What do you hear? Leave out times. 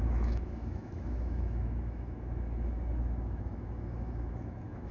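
A cat purring, a steady low rumble with brief breaks.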